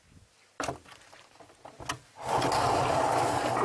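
Onions and garlic frying in oil in a pan, a steady sizzle that starts about two and a half seconds in. Before it there is near silence with a couple of faint knocks.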